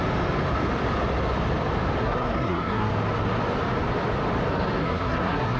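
Steady city street din, mostly traffic noise, with no single sound standing out.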